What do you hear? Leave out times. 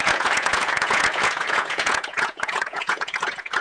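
A small group of people applauding.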